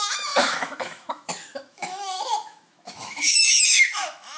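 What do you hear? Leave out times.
A baby laughing in repeated fits, with an adult's coughs breaking in between that set her off again.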